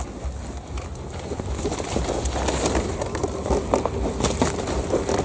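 A dove cooing faintly, a low steady note in the second half, over rustling and small clicks of handling gear.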